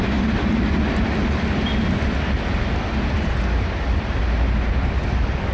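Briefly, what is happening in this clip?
A steady low background rumble with a constant low hum in it, unchanging throughout.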